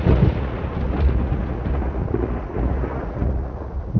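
Thunderstorm: a loud crack of thunder, then long rolling rumbles over a steady hiss of rain, easing off near the end.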